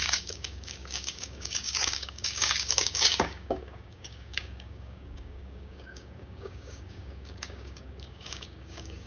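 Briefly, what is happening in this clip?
Gold foil chocolate wrappers crinkled and torn open by hand, in bursts.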